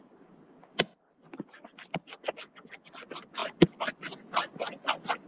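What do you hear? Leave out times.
Rapid, irregular clicks and taps, typical of handling a pen tablet or mouse.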